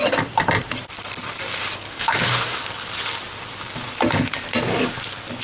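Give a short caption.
Egg and bread frying in a nonstick pan, with a slotted spatula scraping and turning it in several short noisy bursts.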